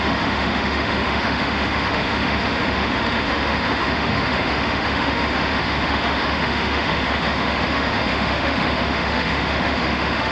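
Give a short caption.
Caterpillar C12 six-cylinder diesel engine of a 1999 International 9200 dump truck idling steadily.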